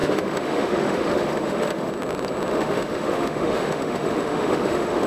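Car driving along a highway, a steady rush of tyre and road noise.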